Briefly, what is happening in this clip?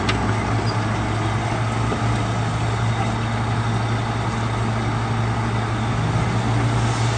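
Diesel engines of heavy earthmoving machinery running continuously, a steady drone whose pitch steps a few times.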